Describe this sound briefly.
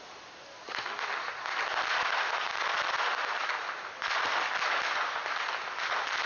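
Goldfish fireworks (kingyo hanabi) burning on the river surface, a dense hissing full of rapid crackles.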